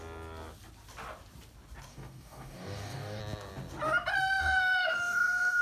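A rooster crowing once, a long held call starting about four seconds in, the loudest sound here. Before it, two fainter and lower calls come from the young calves in the pen.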